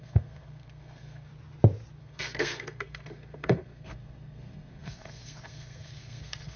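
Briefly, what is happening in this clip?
Tissue rubbed over the aluminium case of a MacBook Pro, a soft hissing wipe in long stretches, with a few sharp knocks now and then as the laptop is handled.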